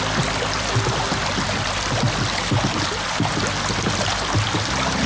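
A small brook running over rocks: a steady, even rush of water, with short low knocks scattered through it.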